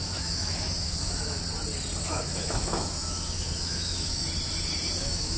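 Steady, high-pitched insect chorus, an unbroken shrill drone at two pitches.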